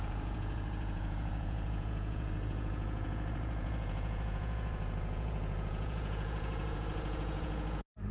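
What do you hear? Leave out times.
Diesel engine of a Ditch Witch JT922 horizontal directional drill running steadily at idle.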